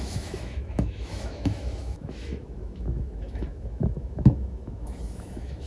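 Soft knocks and brushing from fingers touching and tapping a cardboard box, over a steady low hum, with about five irregular taps and the strongest a little past the middle.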